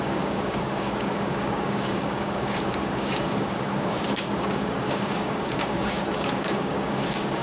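Nylon paracord being pulled through a knot and dragged across a desk: faint, irregular swishes and rasps, with a sharper one about four and a half seconds in, over a steady low hum.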